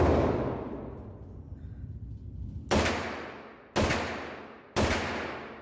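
Grand Power Stribog 9mm carbine, fitted with a Volker Precision four-port muzzle brake, firing single shots. One shot comes at the start, then after a pause of nearly three seconds three more follow about a second apart, and another comes right at the end. Each loud shot echoes and dies away slowly in the indoor range.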